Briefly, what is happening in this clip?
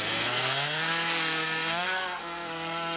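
Stihl chainsaw cutting a deep slot into a log at full throttle. Its engine pitch drops and climbs back several times as the throttle is eased off and squeezed again between plunges.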